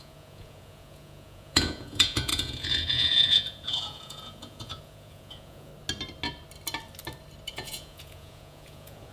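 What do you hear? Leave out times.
Metal parts of an antique Peugeot Frères G1 coffee grinder, hung on wire, clinking, knocking and scraping against each other and against metal as they are handled, in repeated clusters of sharp clinks.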